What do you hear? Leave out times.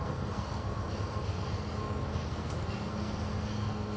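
Steady low drone of a ferry's engines heard inside the passenger cabin.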